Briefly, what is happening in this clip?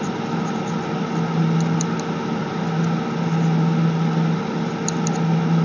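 Steady electrical hum and whir.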